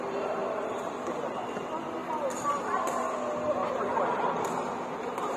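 Players' voices chatting in a large, echoing badminton hall, with a few sharp clicks from the courts now and then.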